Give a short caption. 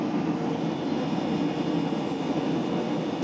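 Hydraulic forging press running with a steady drone from its pump while its flat dies squeeze a red-hot steel blade.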